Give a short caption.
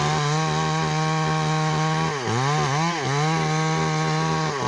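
Stihl MS 382 two-stroke chainsaw running at high revs as it cuts through a large tree trunk. Its engine note dips briefly again and again as the chain loads up in the cut.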